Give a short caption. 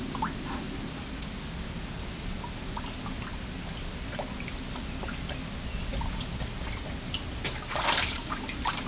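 Alaskan Malamute pawing the water in a small plastic paddling pool.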